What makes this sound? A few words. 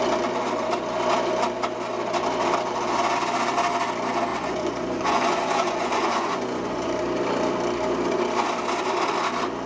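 drill press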